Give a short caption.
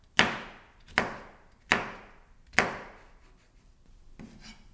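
Knife chopping on a wooden cutting board.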